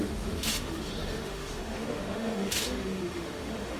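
Two camera shutter clicks, about two seconds apart, over murmuring voices.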